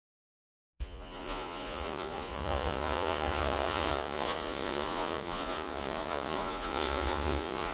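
Hard plastic wheels of a child's ride-on tricycle rolling on concrete: a steady rattling rumble that starts suddenly about half a second in.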